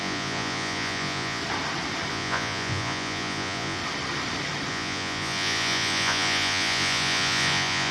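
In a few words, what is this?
band saw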